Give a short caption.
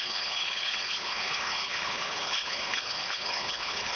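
Hand-held angle grinder with a hoof-trimming disc grinding down a cow's hoof horn. It runs steadily, its pitch wavering as the disc bites in and eases off.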